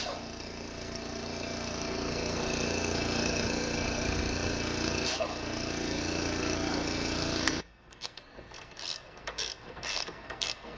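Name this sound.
ratchet wrench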